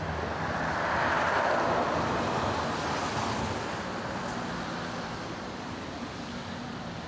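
Street traffic: a car passing, its tyre hiss swelling to a peak about one and a half seconds in and then slowly fading, over a low steady hum.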